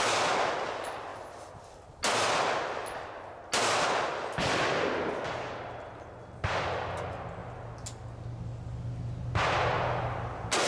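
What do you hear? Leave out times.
A long string of single gunshots, each with a ringing echo tail.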